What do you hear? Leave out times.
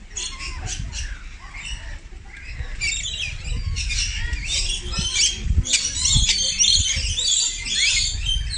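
A flock of rainbow lorikeets chattering and screeching, many shrill calls overlapping.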